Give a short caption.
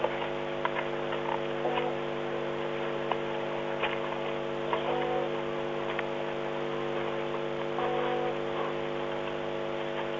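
Steady electrical hum of several held tones from the stream's audio chain, with scattered faint clicks and ticks.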